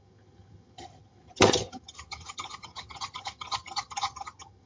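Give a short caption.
Kitchen tongs knocking and scraping in a nonstick air fryer basket, prying loose falafels stuck to the bottom.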